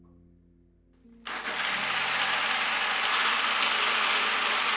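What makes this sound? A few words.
blender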